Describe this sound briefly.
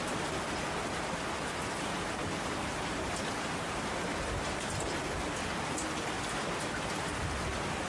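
Steady rain ambience, an even hiss of rainfall with scattered small drop ticks.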